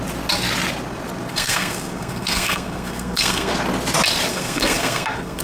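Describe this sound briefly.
Milk pouring from cartons into a large stainless steel mixing bowl of eggs, with scattered clinks against the bowl early on and a steady low hum beneath.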